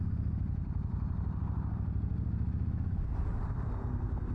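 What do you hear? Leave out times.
Yamaha V-Star 1300's V-twin engine running under way.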